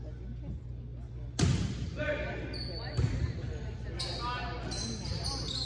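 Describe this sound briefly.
Volleyball play in an echoing gym.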